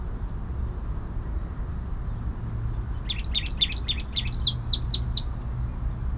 tree crown poems, Piramida - sun eclipse, spring equinox, bird few branches above me
Maribor, Slovenia, 20 March 2015, 10:02